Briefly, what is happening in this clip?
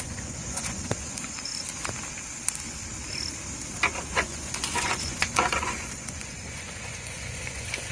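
Chicken pieces sizzling on a wire grill over hot charcoal, with scattered crackles and sharp clicks.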